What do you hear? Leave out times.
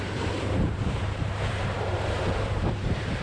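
Small boat under way through choppy water: a steady engine drone under the rush and splash of water off the hull, with wind buffeting the microphone in uneven gusts.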